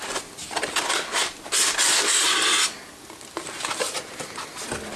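Styrofoam packing block sliding and rubbing out of a cardboard box: a run of scraping rubs, the longest and loudest about two seconds in, then quieter handling.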